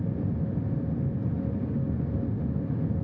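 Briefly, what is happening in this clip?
Airbus A319 cabin noise during the climb after takeoff.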